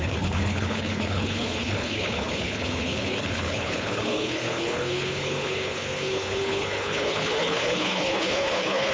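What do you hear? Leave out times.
A modified 4x4 pulling truck's engine at full throttle under the load of a pull.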